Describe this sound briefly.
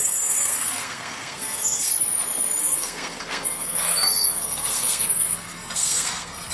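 Fire engines running steadily in the open.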